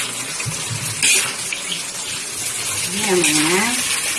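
Chopped cabbage and vegetables sizzling steadily in a large aluminium wok while a metal spatula stirs them, with two sharp clanks of the spatula against the pan about half a second and a second in.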